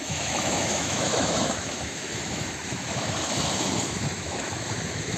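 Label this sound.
lake waves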